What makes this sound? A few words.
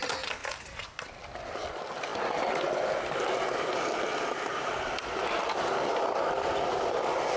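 skateboard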